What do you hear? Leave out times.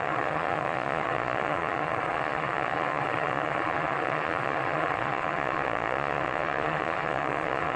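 Oil tank wagons rolling past, their wheels squealing and clicking on the rails.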